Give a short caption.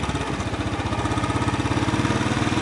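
Royal Enfield Bullet 350 BS6's 346 cc single-cylinder engine ticking over with an even thump from the stock exhaust.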